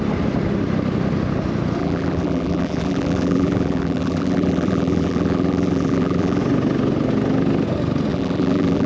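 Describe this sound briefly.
Go-kart engine heard from onboard through a lap.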